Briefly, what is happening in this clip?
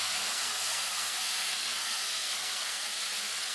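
Tamarind water poured into a pan of hot coconut oil and mustard seeds, hissing and sizzling loudly as it hits the oil and flashes into steam. The hiss slowly dies down as the liquid cools.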